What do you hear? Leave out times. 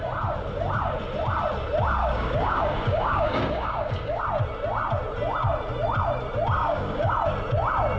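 Police car siren wailing.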